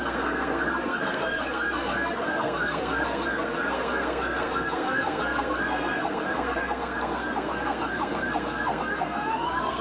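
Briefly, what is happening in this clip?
Several boat sirens sound together, wailing and yelping over one another without a break, as a harbor salute from the boats on the water, the fireboat among them.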